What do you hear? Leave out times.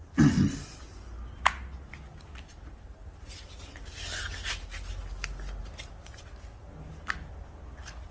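Workbench handling noises.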